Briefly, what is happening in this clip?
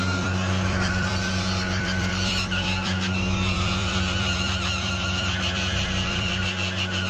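Motorcycle engines running together, one held at high revs while its rear tyre spins in place in a burnout, with a steady high tyre squeal.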